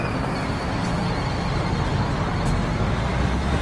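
Road traffic noise with a vehicle engine running steadily close by.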